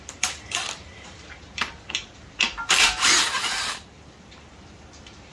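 Cordless power ratchet spinning out a bolt on the oil pickup tube of an LS V8 block for about a second, a little past two and a half seconds in. Before it, a few short clicks and knocks of the tool and metal parts being handled.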